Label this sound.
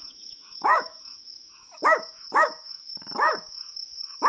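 dog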